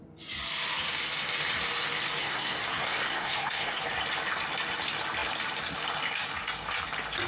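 Three eggs hitting hot oil in a pan: a sudden sizzle starts about half a second in and carries on as a steady hiss of frying, with sharp crackles and pops growing more frequent in the second half.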